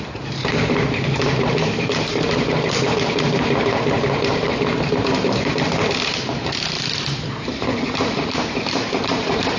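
A small motorised plastic toy running: a steady motor hum under a fast, continuous clicking rattle of plastic gears, starting about half a second in.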